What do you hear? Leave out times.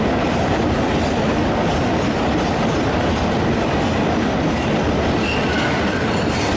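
A freight train hauled by GBRf Class 66 diesel locomotives passing close at low speed.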